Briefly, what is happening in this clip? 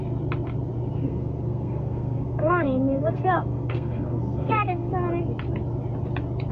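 A child making wordless play noises with his voice: short sliding, wavering vocal sounds.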